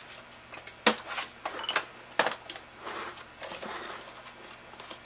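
Hard plastic vacuum housing parts being handled: a sharp knock, then a few more clicks and knocks, followed by a stretch of plastic rubbing and scraping as the opened tub vac body is gripped and shifted.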